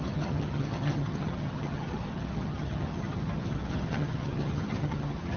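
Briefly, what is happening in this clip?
Orange packing-line machinery running steadily: conveyors and a roller sorter with oranges rolling and bumping along, over a low motor hum.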